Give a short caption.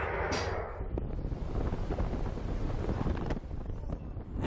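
Slingshot reverse-bungee ride capsule launched.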